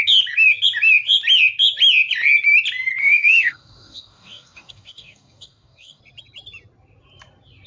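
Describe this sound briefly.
Chinese hwamei singing.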